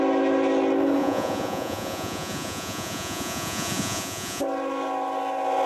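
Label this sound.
freight train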